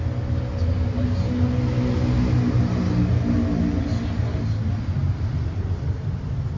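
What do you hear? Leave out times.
Outdoor city street noise: a steady low rumble of road traffic with faint, indistinct voices.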